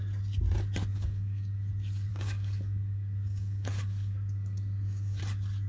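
Trading cards being flipped through by hand, the card stock making about half a dozen faint, irregular slides and snaps as the cards move through the stack, over a steady low hum.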